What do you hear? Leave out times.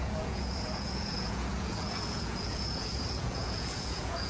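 Insects calling outdoors.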